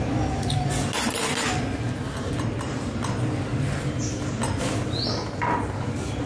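Metal spoon clinking and clattering against a plate, a short burst of clinks about a second in.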